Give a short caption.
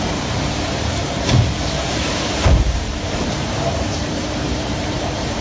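Fishing vessel's engine and machinery running with a steady drone and a constant hum, over the rush of churning sea water along the hull. Several heavy thumps are scattered through it.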